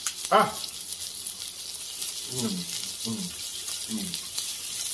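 Food sizzling on the grill plate of a tabletop hotpot, a steady hiss. A few short murmured voice sounds come over it.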